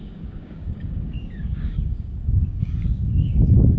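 Birds calling with short whistled notes that slide up and down in pitch, several times, over a low rumble of wind on the microphone that grows louder toward the end.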